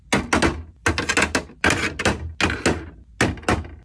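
Skincare jars and pump bottles set down and shuffled into a clear acrylic drawer organizer: a quick series of hard clacks and taps, several a second, in uneven clusters.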